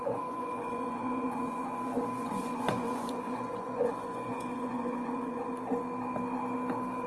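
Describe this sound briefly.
ClearPath servo motors of a home-built egg-painting CNC machine whining steadily as they turn the egg and swing the marker through a pattern of arcs.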